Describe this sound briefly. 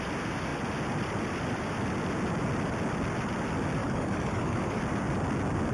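Mitsubishi Lancer Evo III rally car at speed on a gravel stage, heard from a roof-mounted camera: a steady rush of wind over the microphone and tyres on loose gravel, with no clear engine note standing out of it.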